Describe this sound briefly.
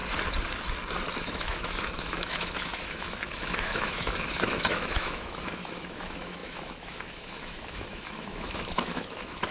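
Mountain bike riding over a rocky dirt trail: tyres crunching over gravel and rock with a jumble of rattles, clicks and knocks from the bike.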